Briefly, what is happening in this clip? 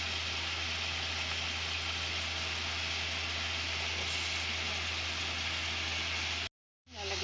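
Chicken pieces and spice powder sizzling steadily in a metal pot on the heat, over a steady low hum, with a few light clicks.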